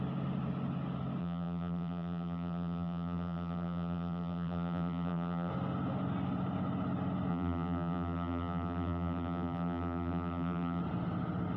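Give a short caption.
Tracked excavator's diesel engine running steadily at one even pitch while the machine works its boom and arm.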